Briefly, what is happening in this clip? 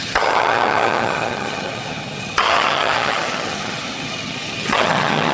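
Four sharp hand claps.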